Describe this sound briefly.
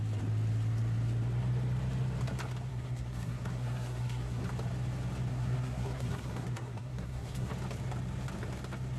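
John Deere 9570 harvest machine running under load, heard from inside its cab.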